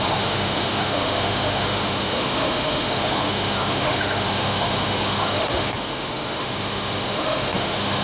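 Aquarium pump running: a steady hum with water gurgling, and a few faint clicks near the end before the sound fades out.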